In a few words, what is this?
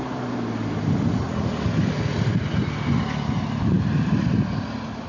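vehicle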